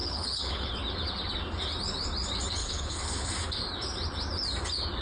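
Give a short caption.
Splendid parakeets (scarlet-chested parrots) twittering: a continuous run of quick, high chirping phrases over a steady low hum.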